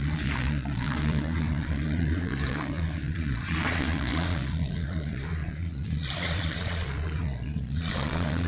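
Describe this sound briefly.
Wind rumbling on the microphone.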